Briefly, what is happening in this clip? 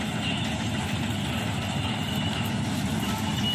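A 75 hp Dasmesh combine harvester's engine and threshing machinery run steadily while it harvests paddy, a continuous, even mechanical drone.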